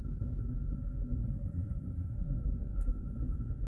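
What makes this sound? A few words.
room tone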